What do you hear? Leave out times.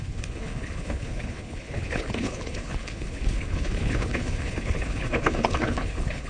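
Mountain bike rolling fast down a dirt singletrack: wind rumbling on the handlebar-mounted camera's microphone, with the tyres and frame rattling and knocking over bumps.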